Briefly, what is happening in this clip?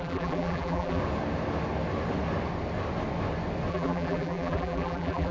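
The EMD 8-567CR two-stroke diesel engine of a T class diesel-electric locomotive idling, a steady, unchanging engine sound while the locomotive stands still.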